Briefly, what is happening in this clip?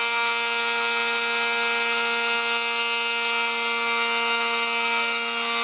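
Dremel rotary tool running at high speed as the spindle of a CNC router, its bit cutting a stencil outline into a clear plastic sheet.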